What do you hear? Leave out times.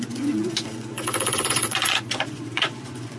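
Irregular clicks, knocks and short scrubbing rasps from a brush and hands working over a soapy car engine bay, over a steady low hum.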